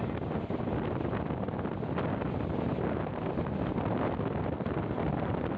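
Wind buffeting the microphone, loud and steady, over the running rumble of a moving express train's coaches on the track, with faint ticks mixed in.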